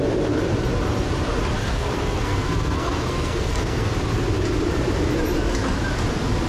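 Steady low rumbling background noise with faint voices in the distance.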